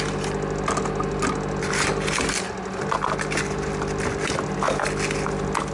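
A fan running with a steady hum, with several small sharp clicks and knocks from hands handling computer parts.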